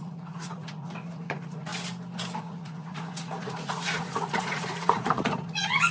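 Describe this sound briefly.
A broom sweeping fallen plaster chips and dirt off a tiled floor.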